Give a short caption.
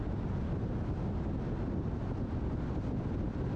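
Steady road and wind noise of a car driving along at a constant pace, a low, even rumble picked up by an onboard GoPro camera.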